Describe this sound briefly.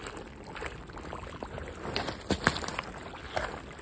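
Footsteps in high leather boots.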